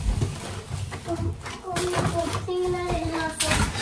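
A baby or toddler babbling and fussing in wavering, drawn-out sounds, with the rustle of a woven plastic shopping bag as groceries are taken out of it.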